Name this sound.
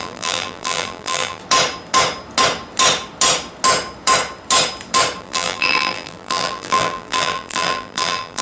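hammer on anvil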